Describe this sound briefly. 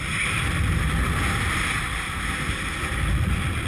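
Wind noise from airflow rushing over a helmet-mounted action camera in paraglider flight.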